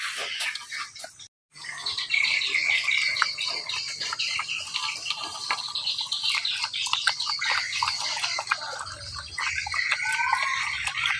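A dog lapping and slurping watery rice and noodle soup from a metal bowl: a run of quick wet clicks and licks. Birds chirp in the background, and the sound drops out for a moment about one and a half seconds in.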